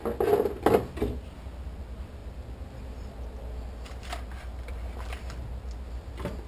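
Handling clatter of battery packs being set into the battery tray of a 1/5 scale electric buggy's chassis: a few knocks and clicks about half a second in, then scattered light ticks, over a faint low hum.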